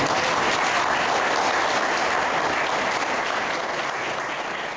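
Audience applauding, the clapping starting all at once and then gradually fading.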